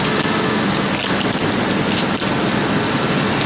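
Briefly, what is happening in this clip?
Fox squirrel gnawing through a dry woody plant stalk.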